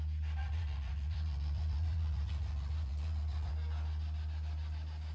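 Spirit box sweeping radio static: a steady low electrical hum under hiss with faint ticks, louder for several seconds and dropping away near the end.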